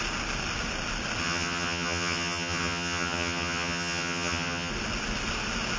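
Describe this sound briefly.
Offshore racing catamaran running flat out: a steady drone of its engines mixed with the rush of wind and spray.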